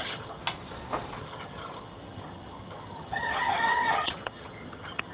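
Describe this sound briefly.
Roosters crowing repeatedly, about five drawn-out crows.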